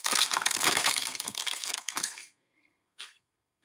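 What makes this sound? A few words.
wrapper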